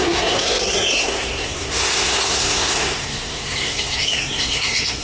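Birds chirping in forest ambience: a lower falling call right at the start, two quick falling chirps about half a second in, a short hiss of noise around two seconds, and a flurry of short high chirps near the end.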